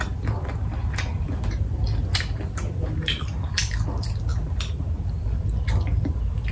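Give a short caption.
A person chewing steamed squid, with irregular sharp mouth clicks and squishing as the squid is pulled apart by hand, over a steady low hum.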